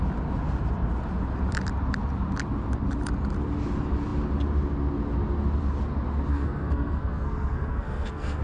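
Steady low background rumble with a faint engine hum through the middle, and a scattering of short sharp clicks from hands working a soft-plastic lure free of a caught zander's mouth and handling the fish.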